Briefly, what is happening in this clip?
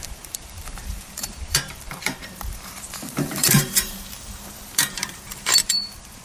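Metal grill tongs clicking and clanking against a stainless steel grate as a thick bone-in ribeye steak is gripped and flipped, with a faint sizzle from the meat over charcoal.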